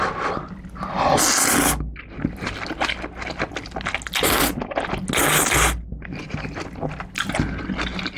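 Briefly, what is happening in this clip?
Close-miked eating of ramen noodles with kimchi: wet chewing and crunching with a few short slurps.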